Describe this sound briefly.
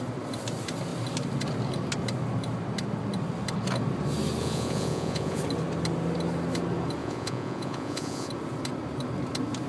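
Car cabin noise while driving.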